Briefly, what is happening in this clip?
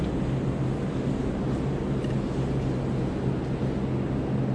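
Steady low hum and background noise of an underground metro station concourse.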